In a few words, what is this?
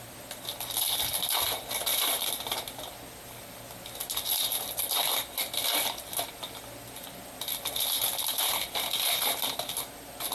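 foil wrapper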